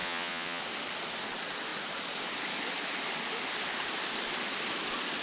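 Steady rushing of water from a cascading stream or small waterfall, an even hiss with no breaks.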